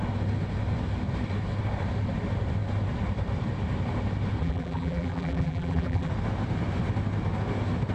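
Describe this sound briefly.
A passenger train coach running at speed, heard from inside the carriage: a steady rumble of the wheels on the rails with a constant low hum.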